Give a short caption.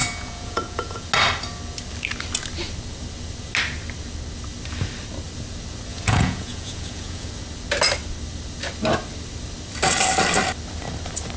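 A stainless steel mixing bowl and small dishes handled on a steel kitchen counter.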